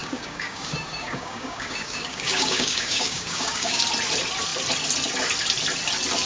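Crackly rustling and rubbing of a cloth worked over a cat's fur against a plastic sheet on a metal exam table. It grows denser and louder about two seconds in, after a short knock at the very start.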